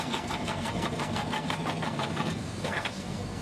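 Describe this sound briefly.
Channel letter bending machine running.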